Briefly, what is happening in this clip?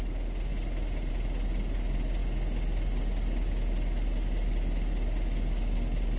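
Steady low rumble inside the cabin of a Toyota Estima Hybrid waiting in traffic.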